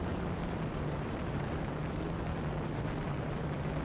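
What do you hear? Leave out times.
Motors and propellers of a camera-carrying drone running steadily, heard from its onboard camera, with wind buffeting the microphone.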